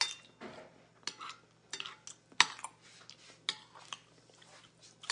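A metal spoon clinking and scraping on a ceramic plate as food is scooped up: several sharp clinks about a second apart, the loudest near the middle.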